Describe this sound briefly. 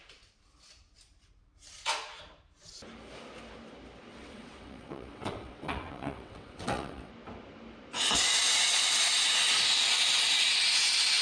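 Plasma cutter torch cutting a circular hole through sheet-steel car body panel. First come light clicks and knocks as the torch is set in its guide.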